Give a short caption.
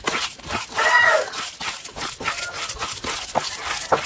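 Hands squishing and kneading a raw ground-pork meatball mixture in a bowl.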